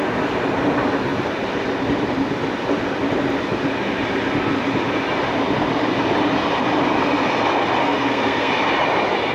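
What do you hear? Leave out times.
V-set double-deck electric intercity train (two sets coupled) passing on the tracks.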